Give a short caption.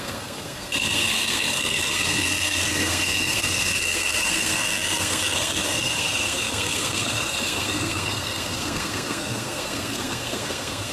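HO-scale model steam train running along the layout's track: a steady high motor whine over rolling rail noise, fading as the train moves away.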